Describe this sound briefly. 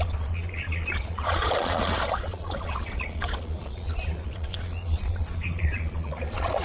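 Shallow muddy water sloshing and splashing as hands grope through it for fish.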